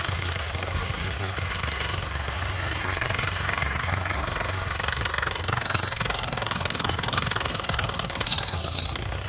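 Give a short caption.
Diesel farm tractor engine running steadily under heavy load, dragging a land leveller through loose sand hard enough to lift the tractor's front wheels.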